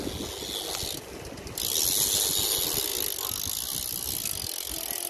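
BMX bike coasting along the track, its freewheel hub ratcheting and its tyres rolling, with wind rumbling on the microphone.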